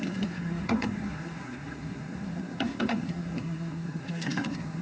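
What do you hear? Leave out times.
A prinia's beak and wings tapping and striking against window glass in irregular sharp ticks, sometimes several in quick succession, as the bird tries to get through the pane. A steady low engine-like hum runs underneath.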